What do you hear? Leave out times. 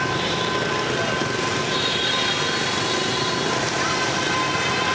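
Dense motorbike and car street traffic running steadily, with many short horn toots sounding again and again throughout.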